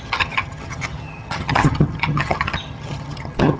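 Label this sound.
impact driver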